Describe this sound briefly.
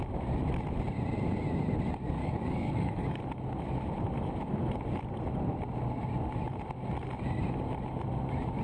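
Steady, loud wind rush on the microphone of a camera moving along a road, with a low hum underneath that drops in pitch a couple of times.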